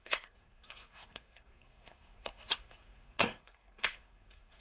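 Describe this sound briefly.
Sharp plastic clicks and clacks from a red Nerf Mega Talon blaster being handled.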